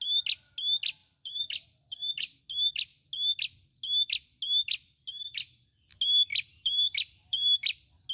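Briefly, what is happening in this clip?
A caged rufous-headed tailorbird ('prenjak') calling with loud, sharp, repeated notes.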